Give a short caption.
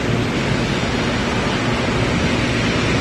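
Steady rain falling, a continuous hiss.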